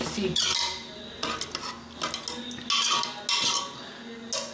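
Steel ladle stirring watery chickpea curry in an aluminium pressure cooker, clinking and scraping against the pot several times.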